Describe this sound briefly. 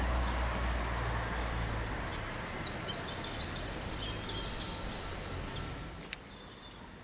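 Outdoor riverside ambience.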